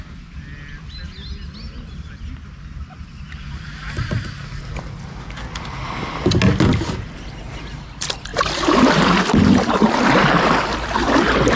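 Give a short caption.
Kayak paddle strokes through the water.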